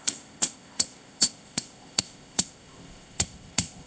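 A hammer driving a tent stake into gravel: about eleven sharp strikes at roughly three a second, with a short pause about three seconds in.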